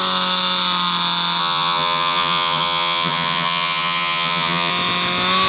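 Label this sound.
rally car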